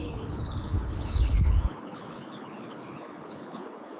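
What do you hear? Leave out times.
Songbirds chirping and trilling on and off over an outdoor ambience.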